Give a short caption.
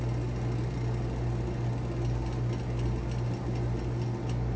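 A steady low hum with a slight regular throb.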